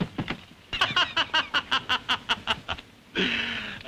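A person laughing in a fast run of short ha-ha pulses, about seven a second, for roughly two seconds, followed near the end by a shorter held sound.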